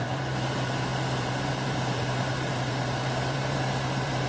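Newly rebuilt 327 Chevy small-block V8 running steadily during camshaft break-in, holding an even speed with no change in pitch.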